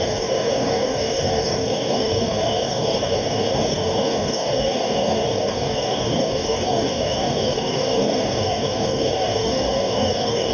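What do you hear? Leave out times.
Plumbing torch hissing steadily as it heats a copper tee fitting to sweat-solder it into a copper water line.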